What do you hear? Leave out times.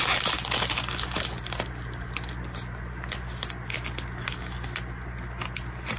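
Foil booster pack wrapper being torn open and crinkled by hand.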